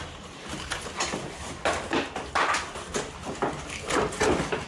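Cardboard box and packaging being handled and cleared away, with irregular scrapes, rustles and knocks, loudest about two seconds in and again near four seconds.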